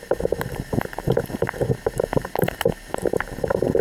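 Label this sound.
LEGO pieces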